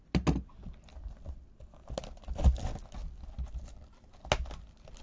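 Packaging crinkling and tearing as a sealed trading card box is opened by hand: scattered sharp crackles and rustles, the sharpest one a little before the end.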